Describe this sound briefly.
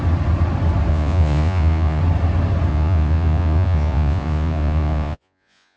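Steady low engine drone and road noise heard from inside a moving bus.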